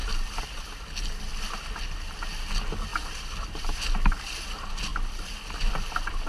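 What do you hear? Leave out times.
Wind buffeting the camera microphone in uneven gusts with a low rumble, over the wash and splash of water along the hull of an inflatable boat under sail. A few small ticks and knocks come and go.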